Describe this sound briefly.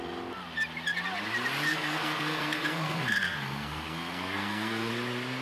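A car is driven hard past, its engine revving up and down.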